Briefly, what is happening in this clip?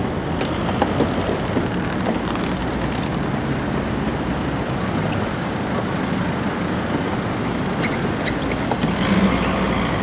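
City street traffic noise, steady throughout.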